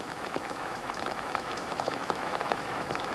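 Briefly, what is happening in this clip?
Rain falling onto wet terracing: a steady hiss with many separate drops ticking and splashing throughout.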